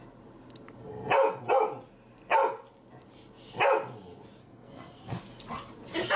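Dog barking: four single barks about a second apart, then a noisier scuffle of sound near the end.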